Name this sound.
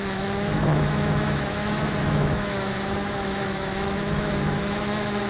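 drone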